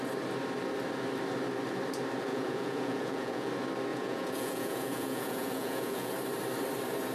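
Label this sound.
motor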